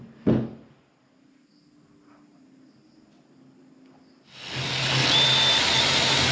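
Two sharp knocks half a second apart, then about four and a half seconds in an electric wood router switches on, spins up and runs steadily with a loud even whir and a steady hum.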